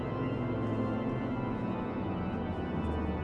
Strasbourg, Place de la Cathedrale, Frankreich - Inside the Cathedral Notre Dame
Inside the cathedrale. The mass on Palm Sunday had just finished, lots of people leaving and entering the church at the same time, the organ is still playing.
Strasbourg, France, 13 April, ~12:00